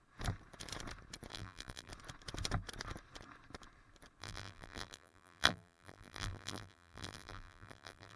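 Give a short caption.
Mountain bike rattling and knocking as it rides down a rough, rocky trail.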